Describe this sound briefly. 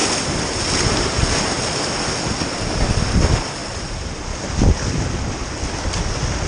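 Whitewater rapids rushing and splashing around an inflatable kayak, with the river running high at about 5500 cfs. Irregular low thumps and gusts of wind buffet the camera's microphone throughout.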